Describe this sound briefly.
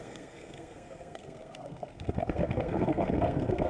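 Underwater rushing and gurgling of water, heard through a camera's waterproof housing.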